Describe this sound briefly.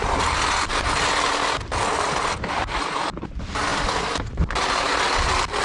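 Cordless hedge trimmer running, its reciprocating blades cutting through shrub foliage. It runs in long stretches with several brief stops as the trigger is released.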